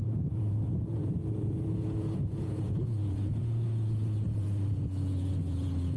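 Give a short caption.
Suzuki GSX-R1000R's inline-four running through a Yoshimura exhaust while riding.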